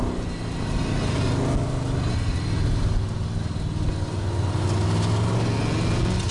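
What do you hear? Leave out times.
Dune buggy engine running hard, heard from on board, its pitch rising and falling again and again as the throttle opens and closes.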